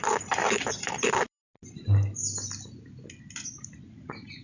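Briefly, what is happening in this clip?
Thin metal spoon stirring milk payasam in a small clay pot, a dense run of clicks and scrapes against the pot.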